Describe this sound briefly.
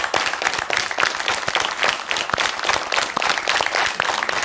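Studio audience applauding. The clapping soon falls into a steady, even beat, clapping in unison.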